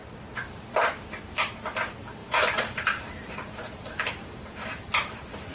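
Irregular sharp clicks and taps of landing gear parts being handled and fitted into a foam RC jet's fuselage, about eight to ten in all. A brief low hum comes near the end.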